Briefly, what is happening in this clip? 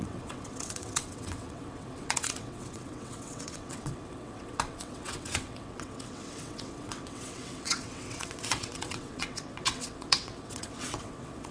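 Irregular sharp clicks and crackles of a shattered iPad 6 glass digitizer being pried off its adhesive with a plastic opening pick, the cracked glass snapping and scraping as it lifts.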